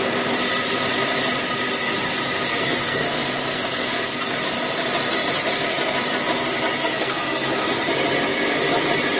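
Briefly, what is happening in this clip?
Bandsaw running and cutting a curve through a wooden board: a steady hum of several tones over the blade's sawing noise.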